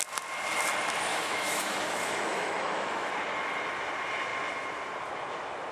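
Loaded coal freight train rolling on the rails: a dense, steady rush of wheel and rail noise with thin steady high tones, fading slowly after about three seconds.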